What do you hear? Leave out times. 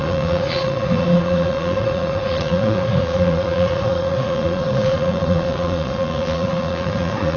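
Car wash machinery running with a steady droning hum that holds one pitch.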